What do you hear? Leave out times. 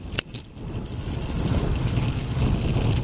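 Wind rumble and road noise on a bicycle-mounted action camera's microphone while riding, with frequent clicks and rattles from the bike and mount.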